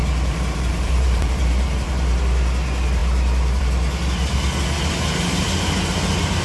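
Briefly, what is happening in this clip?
Class 42 Warship diesel-hydraulic locomotive's twin Maybach engines running, heard close up from the cab window as it pulls away.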